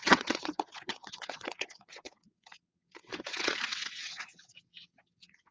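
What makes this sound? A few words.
foil wrapper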